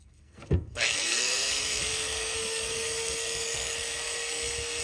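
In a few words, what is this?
angle grinder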